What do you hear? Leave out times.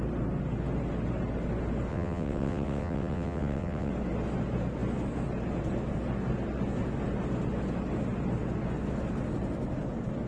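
Van engine running and tyre noise, heard from inside the cab while driving.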